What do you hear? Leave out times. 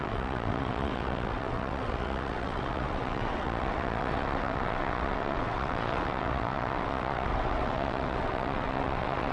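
Boeing 747-8's four GEnx turbofan engines at takeoff thrust during the takeoff roll.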